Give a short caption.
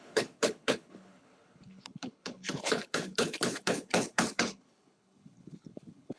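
Hammer blows on wooden formwork boards: two hard strikes.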